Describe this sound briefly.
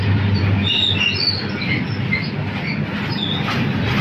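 Goods train's loaded freight wagons rolling past, a steady rumble of wheels on the rails.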